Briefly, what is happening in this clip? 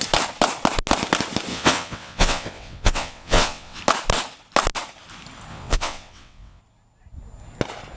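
Several handguns firing at once in rapid, irregular, overlapping shots.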